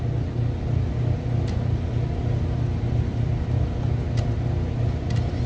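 Steady low hum under the hood with a few short sharp clicks as the faulty camshaft position sensor of a 2014 Nissan Altima is tapped by hand; each tap briefly wakes the sensor's signal.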